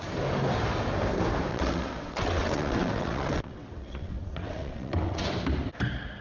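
Skateboard wheels rolling on a wooden vert ramp, with one loud thud of the board hitting the ramp about two seconds in. The rolling stops about three and a half seconds in, and only a few scattered knocks follow.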